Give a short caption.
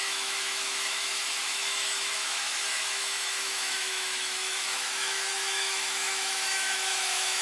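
Electric rotary tool with a long bit cutting into a block of ice turning on an ice lathe.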